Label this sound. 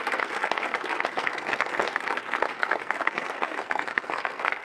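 applause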